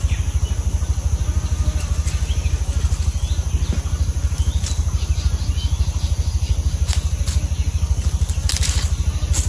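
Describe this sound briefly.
Junglefowl calling.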